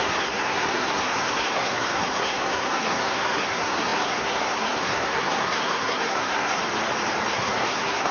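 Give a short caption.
Large circular sawmill blade running and cutting a log as the carriage feeds it through, a loud steady rasp.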